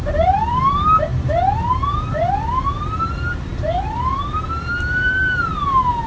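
Police car siren giving three short rising whoops, then a longer wail that rises and falls away, over the low rumble of traffic.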